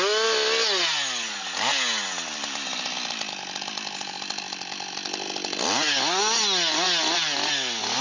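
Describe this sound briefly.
Husqvarna 560 XP two-stroke chainsaw cutting in three bursts, each a run of quick revs rising and falling in pitch, settling back to idle between bursts.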